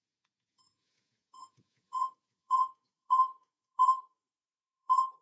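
SwitchBot Keypad Vision beeping as a passcode is keyed in: short, same-pitched beeps about half a second apart, one for each key press, with the last beep after a short pause.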